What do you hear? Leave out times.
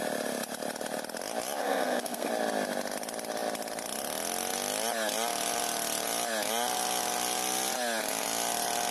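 Steady high-pitched drone of forest insects.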